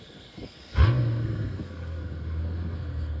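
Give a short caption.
Mercedes-Benz S65 AMG's twin-turbo 6.0-litre V12 starting from behind its exhaust.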